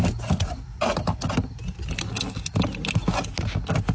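Wiring and a small plastic module being pushed and tucked behind plastic under-dash trim by hand: an irregular run of rustles, scrapes and sharp plastic clicks.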